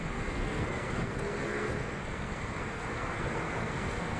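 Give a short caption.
Steady road traffic noise from cars, trucks and buses passing on a busy multi-lane road below.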